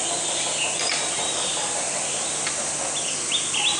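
A metal ladle clinks lightly against a ceramic bowl a few times and scrapes with short squeaks while soft steamed egg is spooned onto rice. A steady high hiss runs underneath.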